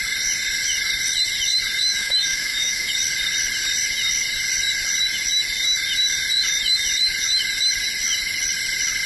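Tropical forest insect chorus, a steady high-pitched shrilling, with runs of short repeated chirps about three a second, one about one and a half seconds in and a longer one from about halfway.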